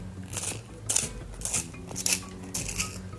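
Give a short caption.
Graphite pencil being turned in a small handheld plastic sharpener.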